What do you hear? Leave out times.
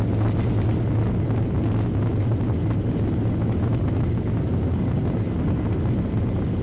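Boeing 737-800's CFM56 jet engines at takeoff thrust, heard from a window seat over the wing.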